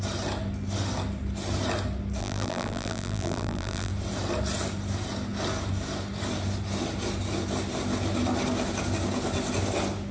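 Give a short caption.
Fingernails scratching a corrugated cardboard cat scratching board.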